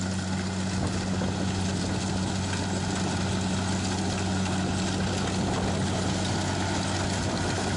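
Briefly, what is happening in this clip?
Kubota DC-105X rice combine harvester running steadily, its diesel engine a constant low hum, while it cuts and threshes rice.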